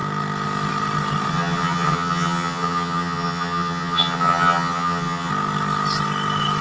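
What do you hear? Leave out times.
Hot air rework gun's blower running steadily, a humming, whining tone, as it heats a phone board's charging jack for desoldering.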